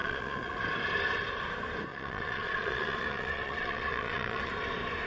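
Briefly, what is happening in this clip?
Steady drone of a boat's engine with a humming tone, mixed with wind buffeting the microphone and rushing water.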